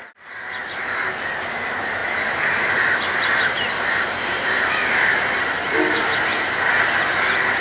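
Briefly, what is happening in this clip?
Many crows cawing at once, a continuous overlapping chorus.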